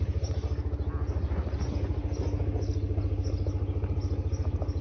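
An engine running steadily, a rapid, even low pulse with no change in speed.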